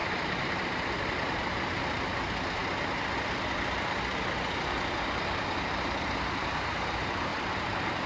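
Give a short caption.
Scania R114L 380's turbo-diesel straight-six idling steadily, heard from beside the truck.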